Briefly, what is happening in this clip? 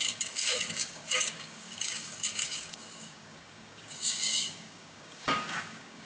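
A wire whisk beating a butter and egg mixture in a glass mixing bowl.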